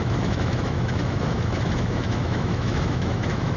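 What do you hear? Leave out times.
Outdoor air-conditioning condenser unit running: the compressor and condenser fan make a steady, loud low hum with an even rush of air.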